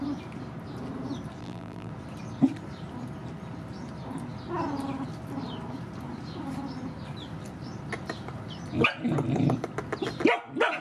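Dog barking in loud, sharp bursts from about three-quarters of the way in, after a stretch of softer low calls and faint high squeaks.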